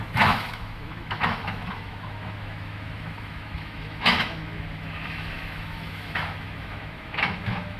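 SANY hydraulic excavator's diesel engine running steadily under load, with five sharp knocks and cracks spread through as the bucket works through brush and small trees.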